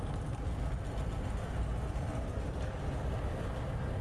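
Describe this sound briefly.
iRobot Looj robotic gutter cleaner driving along a gutter with its auger spinning through debris.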